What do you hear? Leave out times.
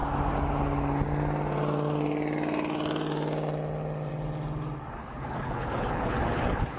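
Cars accelerating past on a highway, heard from a moving car with the window open.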